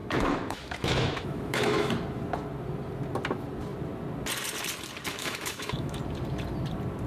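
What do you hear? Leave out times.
Breakfast cereal being handled and served: a raisin bran box and its plastic inner bag crinkling, and dry flakes rattling as they are poured into a bowl, in several loud bursts with quieter handling and a refrigerator being opened in between.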